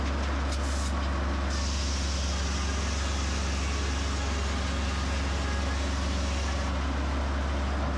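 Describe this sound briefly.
Circular sawmill running: a steady low drone from the head saw and its drive.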